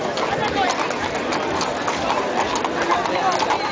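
Hooves of a pair of carriage horses clip-clopping on asphalt as they pull a carriage past at a walk, over steady crowd chatter.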